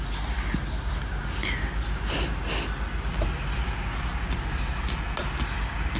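Pencil scratching faintly on a workbook page as figures are written out, then a single sharp click about five seconds in.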